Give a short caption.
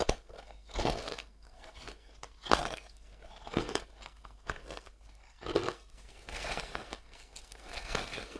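Close-miked biting and chewing of hard crushed ice.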